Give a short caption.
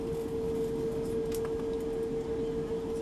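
Cabin noise inside an Airbus A340-600 taxiing after landing: a steady hum at one pitch over a low rumble from the engines and the rolling airframe, with a few faint clicks and rattles.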